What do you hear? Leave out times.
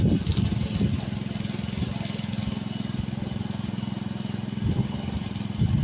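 A small engine running steadily at a constant speed.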